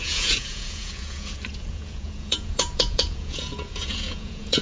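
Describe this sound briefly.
Chicken pieces sizzling in oil in a metal pot, stirred with a steel ladle that scrapes and clinks against the pot sides.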